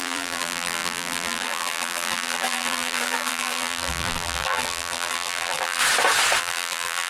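Duck pieces frying in a pan with condensed milk, sizzling steadily while a metal spatula stirs them, scraping and knocking against the pan a few times, loudest about four and a half seconds in.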